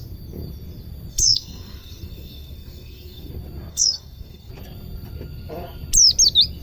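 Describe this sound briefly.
White-eye (pleci) calling.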